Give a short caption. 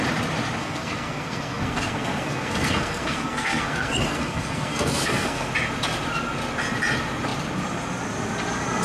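Garbage truck engine running as it moves slowly along the street, with a dozen or so short, sharp hisses and knocks scattered through it.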